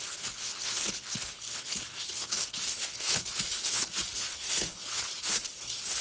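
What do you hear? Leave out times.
Plastic gloves crinkling, with irregular sharp clicks, as gloved hands press sticky epoxy putty into a hole in a plastic water tank.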